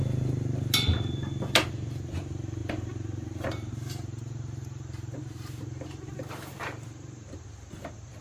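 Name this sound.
hammer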